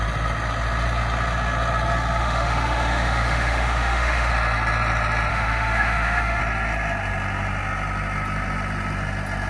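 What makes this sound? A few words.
aircraft tug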